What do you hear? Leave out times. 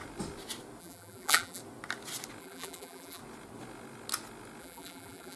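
Scattered sharp clicks and taps of hard plastic as a Lamax X7.1 Naos action camera is handled and a battery is fitted into its slot. There are about nine clicks at uneven intervals.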